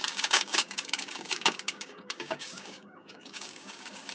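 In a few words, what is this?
plastic packaging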